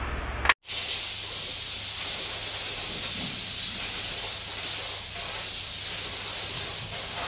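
A steady hiss that starts abruptly after a brief dropout about half a second in and holds at an even level.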